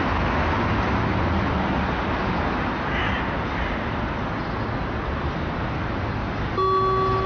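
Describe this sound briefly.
Steady drone of an idling diesel shunting locomotive.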